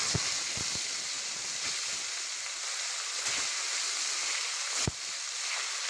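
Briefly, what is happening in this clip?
Pieces of rohu fish and potato halves sizzling loudly as they shallow-fry in hot oil in a steel kadai, a steady crackling hiss.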